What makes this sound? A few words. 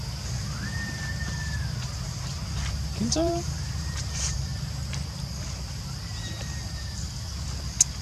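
animal call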